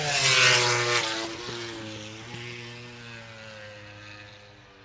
Silverstone Circuit, Towcester, UK - british motorcycle grand prix 2021 ... moto grand prix ...
moto grand prix free practice four ... wellington straight ... dpa 4060s to Zoom H5 ...